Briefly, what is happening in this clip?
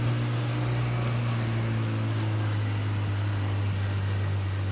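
Jet ski engine running under way.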